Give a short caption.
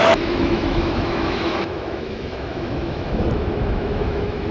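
Jet engines of a Boeing 747-8F freighter on approach, in a string of edited clips joined by abrupt cuts.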